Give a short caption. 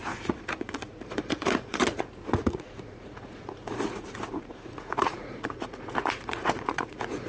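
Packing tape being torn and peeled off a small cardboard box, with cardboard rustling and scraping under the hands.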